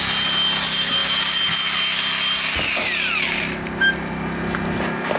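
A small high-pitched motor running steadily with a hiss. About three seconds in it is switched off and winds down with a falling whine, leaving a quieter background.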